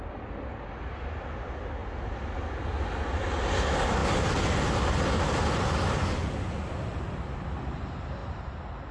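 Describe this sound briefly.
A high-speed electric train on High Speed One passes at speed.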